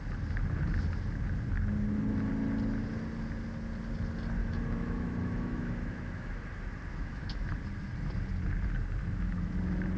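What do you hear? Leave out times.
BMW E90 M3's V8 engine heard from inside the cabin while lapping a track, with a steady hiss of tyre and road noise.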